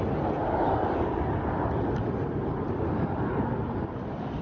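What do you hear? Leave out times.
F-16 Fighting Falcon single-engine jet fighter flying a display pass.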